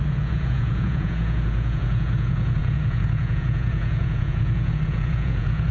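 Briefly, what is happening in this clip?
Ducati Scrambler's air-cooled 803 cc L-twin through a Termignoni full-system exhaust, running at low speed.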